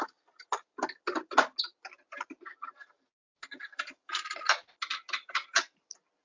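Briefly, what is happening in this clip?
Irregular clicks and knocks as the GLOBETrekker terminal's legs are hooked into the frame's slots over the alignment pins and locked with turn knobs. They come in clusters with short pauses.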